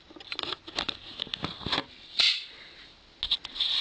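Handling noise from a camera being picked up and carried: a run of light clicks and rustles, with one louder knock about halfway through.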